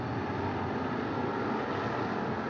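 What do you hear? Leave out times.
A field of hobby stock race cars racing in a pack, many engines running loud and steady together.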